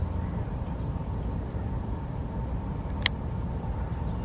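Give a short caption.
Outdoor background noise.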